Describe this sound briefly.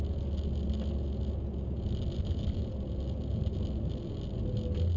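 Peugeot RCZ R's turbocharged 1.6-litre four-cylinder engine and road noise heard from inside the cabin, a steady low drone as the car is driven slowly at low load.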